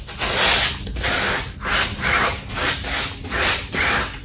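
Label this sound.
paintbrush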